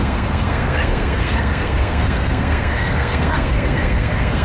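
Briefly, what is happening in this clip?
Outdoor ambience.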